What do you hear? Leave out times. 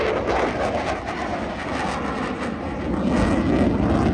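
F-16 fighter jet flying past in afterburner: a loud jet roar with a crackling edge.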